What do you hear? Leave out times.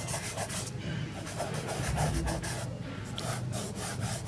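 A soft pastel stick scratching and rubbing over textured pastel paper in quick, short, repeated strokes, coming in spells with brief pauses, over a steady low hum.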